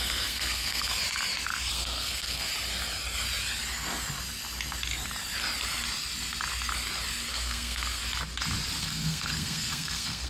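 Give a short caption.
Aerosol spray can of rust reformer hissing in long, nearly unbroken passes.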